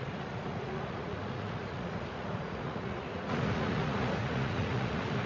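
Korail 1000-series electric commuter train approaching on a curve: a steady rumble with a low hum. About three and a half seconds in, the sound jumps abruptly louder into fuller, nearer train noise.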